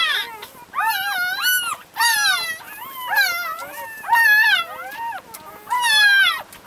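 Newborn Labrador retriever puppies crying: a run of high, wavering squeals, each under a second long, coming about once a second.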